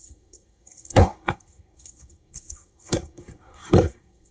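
A plastic cup packed with slime knocked against a countertop: four dull knocks, the loudest about a second in and another near the end.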